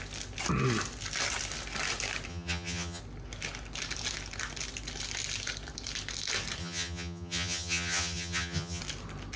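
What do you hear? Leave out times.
Plastic food packaging crinkling and rustling in irregular bursts as it is unwrapped and handled.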